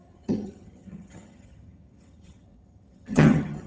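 Knocks from a dark wooden Home Centre Cresta bed panel being handled and moved: a light knock about half a second in and a louder thump a little after three seconds.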